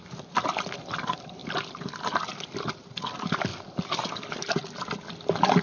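Wooden stick stirring a thick slurry of chicken manure and water in a 200-litre barrel: irregular wet squelching and sloshing.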